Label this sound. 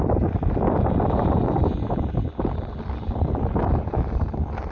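wind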